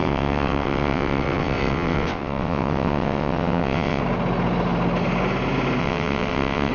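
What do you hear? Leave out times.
John Deere 4630 tractor's six-cylinder turbocharged diesel engine running steadily.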